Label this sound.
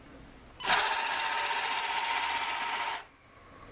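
toy motor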